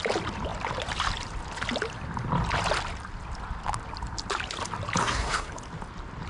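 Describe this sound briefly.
Paddle strokes in water from a stand-up paddle board.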